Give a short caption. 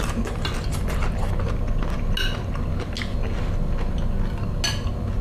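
Close-up chewing and mouth sounds of a person eating fried potatoes with chanterelle mushrooms, with many small clicks and smacks.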